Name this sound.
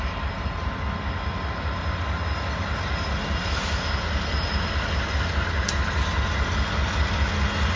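diesel locomotive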